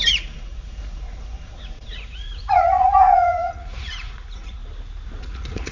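Boar-hunting dogs yelping and whining in short, high, wavering cries, with one long howl of about a second roughly three seconds in.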